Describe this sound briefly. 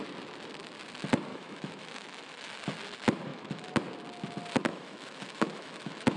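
Fireworks going off.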